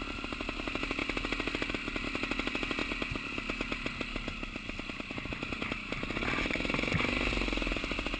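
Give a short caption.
Off-road motorcycle engine running steadily with an even rapid pulse as the bike rides a rough, rocky trail, with rattling from the bike.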